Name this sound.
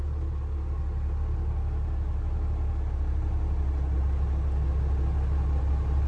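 diesel engine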